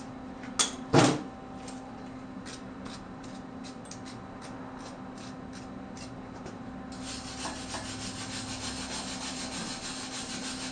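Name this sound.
wire brush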